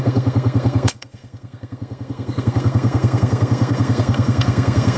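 A small engine running with a rapid, even putter. It drops away abruptly after a sharp click about a second in, then grows steadily louder again.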